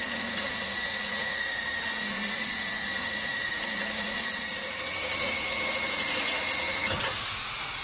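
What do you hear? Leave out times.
Hand-held drill driving a carbide-tipped holesaw through steel plate: a steady high whine over the grinding noise of the cut.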